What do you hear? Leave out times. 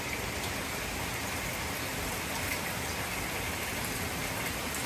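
Steady rushing of a mountain river flowing beside the open-air hot-spring bath.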